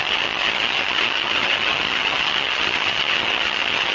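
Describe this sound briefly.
A fast, shallow river rushing over rocky riffles, heard as a steady, even hiss.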